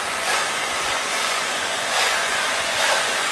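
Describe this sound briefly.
Electric heat gun running, blowing hot air with a steady hiss and a faint steady whine while it softens a thermoformable carbon composite sheet on a foot mold.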